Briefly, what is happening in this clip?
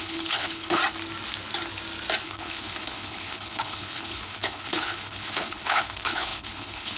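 Sliced onions and green chillies sizzling in hot oil in a nonstick pan, frying on their way to brown. A spatula stirs them, giving frequent sharp clicks and taps against the pan.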